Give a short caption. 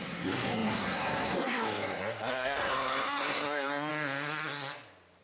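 KTM dirt bike engine revving hard, its pitch climbing and dropping again and again as the throttle is worked and gears change.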